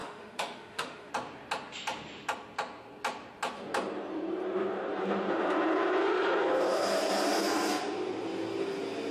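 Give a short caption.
A plastic toy tool is tapped against a wooden boat hull.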